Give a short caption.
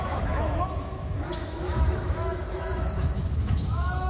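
Basketball dribbled and bouncing on a hardwood gym floor during live play, with players and spectators calling out in a large gym.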